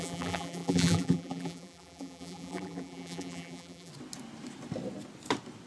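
Plastic parts of a Takara Tomy MP-11 Starscream Transformers figure clicking and rattling softly as it is handled and posed, with the loudest click about half a second in and another sharp click near the end.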